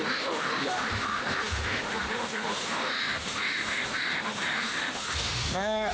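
Ducks quacking over and over in quick succession, with one louder quack at the very end.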